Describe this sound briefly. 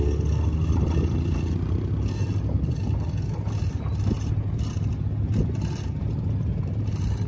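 Vehicles driving off a wooden ferry's ramp.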